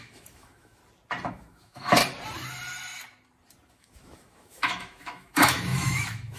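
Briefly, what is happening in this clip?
DeWALT 1/4-inch cordless impact driver backing out the skid plate's 12 mm bolts.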